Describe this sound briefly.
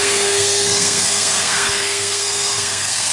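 Numatic tub vacuum cleaner switched on, its motor quickly rising to speed and running with a steady whine and rush of air.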